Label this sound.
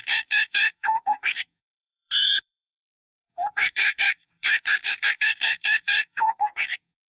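guinea pig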